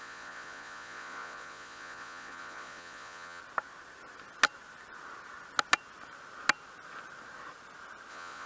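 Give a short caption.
Scattered sharp clicks and taps, irregularly spaced, over a steady hiss: a spinning reel and fishing rod being handled and worked at a metal railing while a small fish is reeled in.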